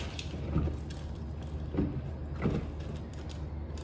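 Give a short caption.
Expanded clay pebbles (LECA) clicking and rattling against each other and the glass jar as they are added and settled by hand around a plant's roots.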